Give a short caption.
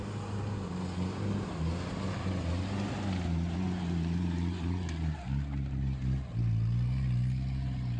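Off-road 4x4 engines, a Land Rover Discovery's first, labouring and revving as they climb a rutted dirt track, the engine note rising and falling with the throttle. The sound breaks off abruptly a few times where one clip cuts to the next.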